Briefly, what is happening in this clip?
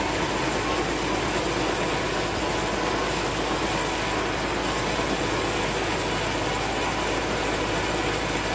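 Sawmill band saw running steadily, its blade ripping lengthwise through a long, dry, hard log carried past on a rail carriage.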